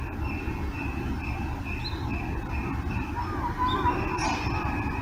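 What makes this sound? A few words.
signal tone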